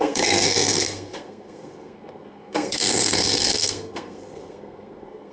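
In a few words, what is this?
MIG welder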